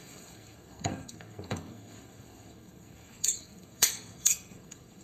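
A metal spatula and spoon clinking and scraping against the inside of a pressure cooker as butter is pushed into the hot pot, a handful of short knocks with quiet between them, the loudest about four seconds in.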